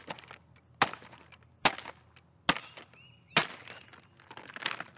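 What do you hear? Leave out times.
A metal bar striking and breaking the plastic housing and motor of a Holmes 16-inch Breeze Blaster table fan.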